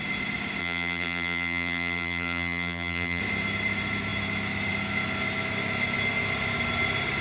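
Steady hum of running machinery, with several constant whining tones that hold level throughout.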